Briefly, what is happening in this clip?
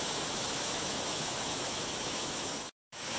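Waterfall running high after heavy rain: a steady, loud rush of churning white water.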